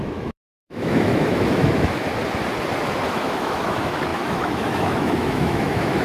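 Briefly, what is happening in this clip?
Sea surf rushing in steadily over a sandy beach and around rocks.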